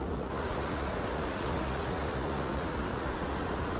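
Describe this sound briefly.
Rushing mountain stream: a steady, loud rush of flowing water.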